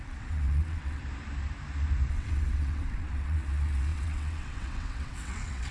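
Peugeot 107's small three-cylinder petrol engine running as the car drives up and pulls in, a steady low rumble that grows a little louder about one and a half seconds in.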